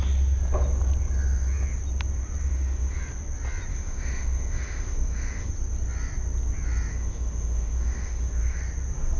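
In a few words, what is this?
crow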